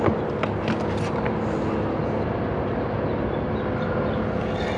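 A steady mechanical hum with background noise, a few light clicks in the first second, and a sharp knock near the end.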